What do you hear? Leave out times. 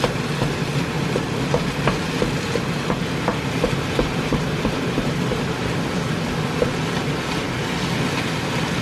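Minced chicken sizzling in frying pans, with scattered knocks of a wooden spatula against the pan.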